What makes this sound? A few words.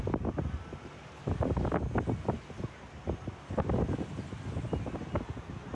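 wind noise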